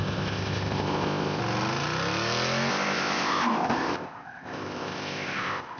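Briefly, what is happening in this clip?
Car engine revving hard as it spins donuts.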